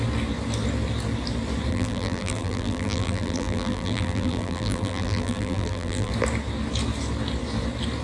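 A cat licking another cat's face and head: a run of small wet licking clicks, with one sharper click about six seconds in, over a steady low rumble.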